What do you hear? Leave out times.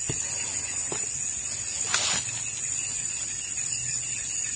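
Steady high-pitched buzzing of insects in the grass by a swamp ditch.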